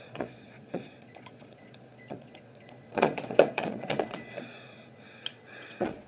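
Scattered knocks and clicks of handling close to the microphone, loudest in a quick cluster about three to four seconds in, over a faint steady hum.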